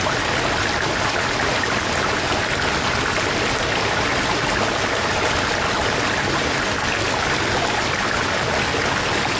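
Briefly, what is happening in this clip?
Waterfall: a steady, even rush of falling and splashing water.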